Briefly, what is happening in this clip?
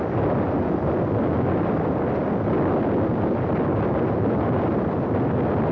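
Battle sound of an artillery barrage: explosions and gunfire running together into one dense, unbroken din at an even level.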